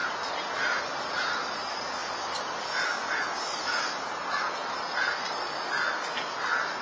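Crows cawing faintly in a long, repeated series of short calls, about one or two a second, over the steady hiss of a security camera's microphone.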